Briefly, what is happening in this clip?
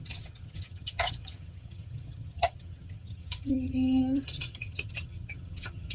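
Scattered light clicks and taps of small makeup items and containers being picked up and handled on a counter.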